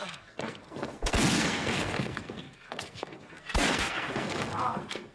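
Two loud gunshots about two and a half seconds apart, each followed by about a second of echo in a large hall.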